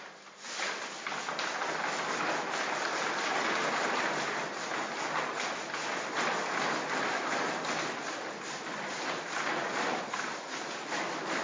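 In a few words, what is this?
paper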